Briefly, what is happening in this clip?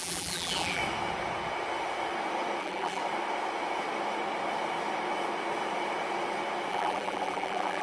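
Sounder commuter train coming to a halt beside the platform.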